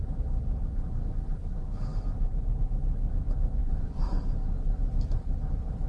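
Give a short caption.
Ship's engine running with a steady low rumble and a constant hum.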